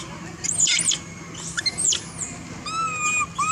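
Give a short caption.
Animal calls.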